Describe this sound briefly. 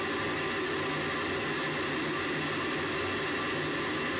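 Space Shuttle solid rocket booster firing during ascent, picked up by a microphone on the booster itself.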